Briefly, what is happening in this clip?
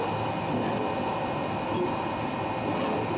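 Raise3D N1 3D printer running a print at raised speed: a steady whir of its fans and stepper motors with several held tones as the print head moves quickly, plus a few faint ticks.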